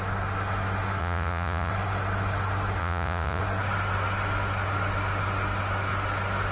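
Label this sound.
jet aircraft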